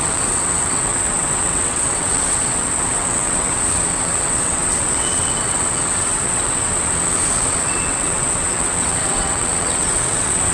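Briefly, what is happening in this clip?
Steady high-pitched drone of insects over a low rumble of outdoor background noise.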